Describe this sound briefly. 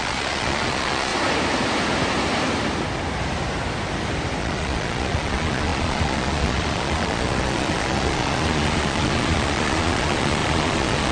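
El Puma waterfall rushing: a steady, unbroken wash of falling water.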